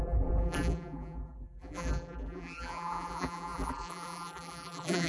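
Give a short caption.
Schindler 330A hydraulic elevator.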